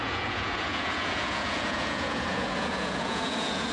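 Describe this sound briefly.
Airbus A320-211 on final approach passing the listener.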